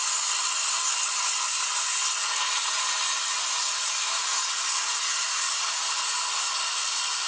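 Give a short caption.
Angle grinder cutting a fireclay brick with its disc, running a long straight cut along the brick's edge: a steady high whine with gritty grinding hiss.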